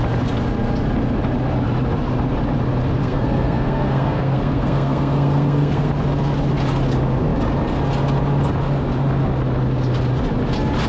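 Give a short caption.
Lancia Delta Integrale's turbocharged four-cylinder engine running hard at fairly steady revs, with road and tyre noise and a few sharp clicks.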